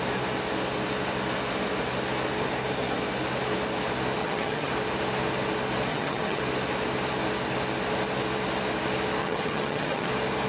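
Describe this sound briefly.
1987 Chevy 305 TBI V8 engine idling steadily on gasoline: an even, unchanging running noise with a constant hum.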